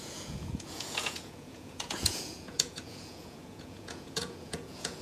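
Light, irregular clicks and taps of hand tools and metal parts at a mountain bike's rear dropout and axle hardware, about eight of them spaced unevenly.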